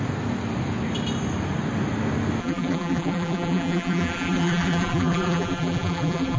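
Car engines running at low speed as cars pull through a parking boom gate: a steady low hum with road noise that swells around three and a half to four and a half seconds in. There is a brief high click about half a second in.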